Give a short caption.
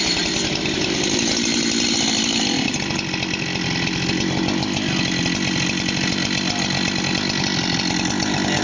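A chainsaw runs at a steady high speed.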